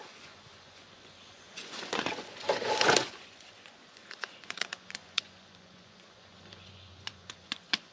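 Footsteps crunching through dry leaf litter and brush, with twigs cracking: a loud rustling stretch about one and a half seconds in, then scattered sharp snaps.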